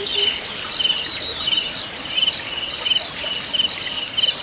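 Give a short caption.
Outdoor natural ambience: a steady chorus of high chirping calls repeated in a regular pulse.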